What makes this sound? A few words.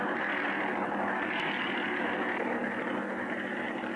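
airplane engine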